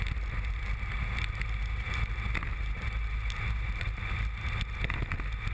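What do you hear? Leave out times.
Honda VFR750's V4 engine running steadily as the motorcycle rides at speed, with wind buffeting the microphone.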